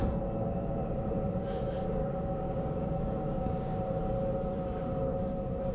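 Electric suburban train running, heard from inside the carriage: a steady low rumble of the wheels on the track with a steady whine over it. There is a sharp click just after the start and another pair about two seconds in.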